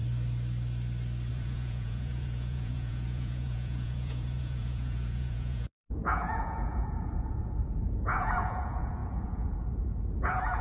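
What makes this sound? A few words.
dog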